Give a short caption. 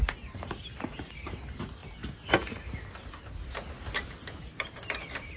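Scattered metallic clicks and light knocks from hands working at the engine of a parked Luojia motorcycle that is not running.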